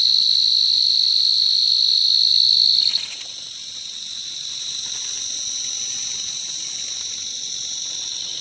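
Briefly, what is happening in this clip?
Dense chorus of field crickets calling at night, a steady high trilling.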